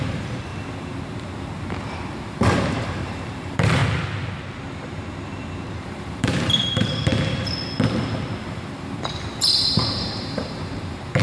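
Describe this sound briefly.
Basketball being dribbled on a hardwood gym floor.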